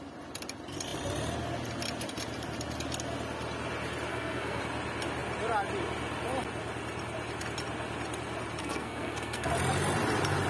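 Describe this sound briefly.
An engine driving a belt-driven three-phase synchronous generator.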